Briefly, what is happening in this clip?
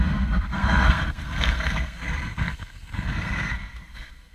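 Sled runners and boots scraping and crunching over snow as the sleds are moved along, in irregular surges over a constant low rumble on the action camera's microphone.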